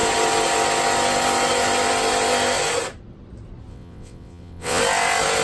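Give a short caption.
Jigsaw running and cutting a lengthwise slot through white PVC pipe, with a steady buzzing of the blade.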